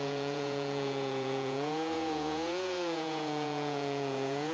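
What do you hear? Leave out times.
Two-stroke chainsaw cutting into a log, running at high revs with its pitch sagging and recovering over and over as the chain bites and the throttle is eased.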